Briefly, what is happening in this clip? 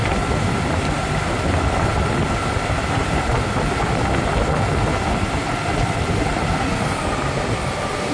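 Motorboat running at speed: a steady engine drone over the rush of the churning wake and spray.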